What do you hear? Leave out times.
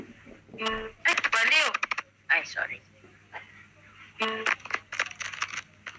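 A woman's voice in short, broken phrases.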